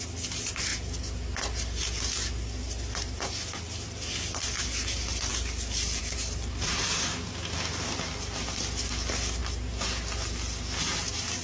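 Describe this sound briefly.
Reformed baking soda chunks crushed and crumbled between the fingers, giving irregular crisp crunches and crackles over a steady low hum.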